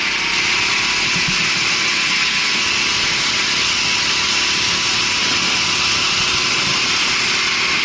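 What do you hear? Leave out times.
Rental go-kart engine running continuously, its pitch slowly falling and rising as it speeds up and slows, under a steady rush of noise.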